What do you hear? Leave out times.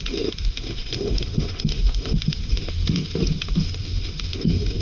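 Underwater sound as a diver swims along the seabed: an irregular, muffled low rumble of water moving past the camera, with scattered sharp clicks.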